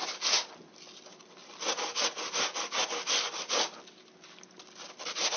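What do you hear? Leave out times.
A peeled apple being grated on a stainless steel box grater: rapid, even scraping strokes of fruit over the metal teeth, stopping briefly a few times.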